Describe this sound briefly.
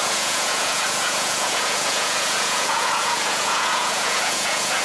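Pressure washer running steadily: its motor hums under the loud, continuous hiss of the high-pressure water jet blasting mud off a rice transplanter.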